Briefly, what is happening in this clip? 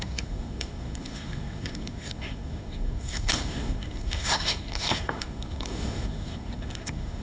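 Pages of a paperback book being handled and turned: faint rustling and small clicks.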